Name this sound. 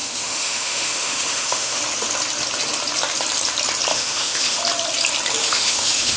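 frying food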